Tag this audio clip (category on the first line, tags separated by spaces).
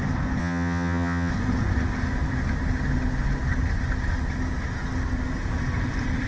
Soundscapes > Nature
data-to-sound Dendrophone soundscape nature modified-soundscape